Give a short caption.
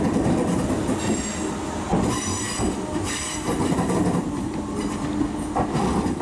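Class 313 electric multiple unit pulling out.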